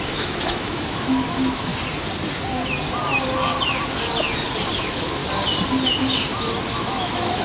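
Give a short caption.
Wild birds chirping and singing over a steady outdoor hiss.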